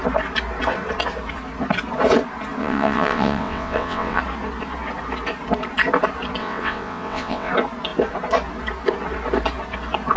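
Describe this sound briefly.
Close-up eating sounds: wet chewing, smacking and slurping of soft, sticky glutinous rice in brown sugar syrup, in irregular bursts, with occasional sharp clicks and scrapes of a metal spoon in the bowl.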